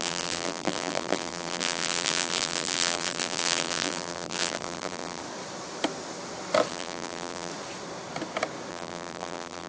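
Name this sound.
plastic wrap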